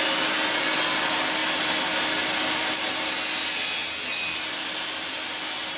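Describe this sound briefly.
Table saw switched on and running steadily while its blade cuts through an LCD monitor's housing.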